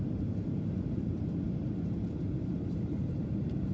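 Cabin noise of a jet airliner on descent: the engines and rushing airflow make a steady, even, low-pitched noise with no breaks.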